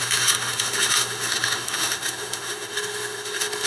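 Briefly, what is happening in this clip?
Dwarf hamsters eating from a metal bowl of seeds and pellets: many tiny, rapid crunches and clicks as they crack and chew the food, over a steady low hum.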